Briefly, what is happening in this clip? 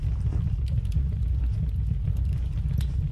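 Steady low rumble from a body-worn camera's microphone being buffeted as the wearer moves, with scattered light clicks and crunches of footsteps on debris.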